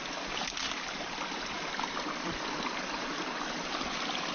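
Small stream running with a steady rush of water, and a short burst of sharp clicks a little under a second in.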